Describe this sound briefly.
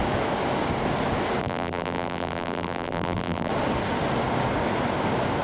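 Wind blowing on the microphone as a loud, steady rush, mixed with ocean surf breaking on the shore.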